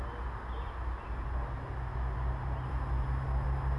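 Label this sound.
engine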